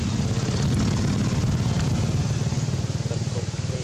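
Loud, steady low rumble of an engine running.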